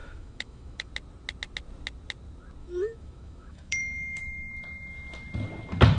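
A quick run of about eight light clicks with a slight metallic ring, then a steady, high, beep-like tone that comes in about four seconds in and holds to the end. A dull thump falls right at the end.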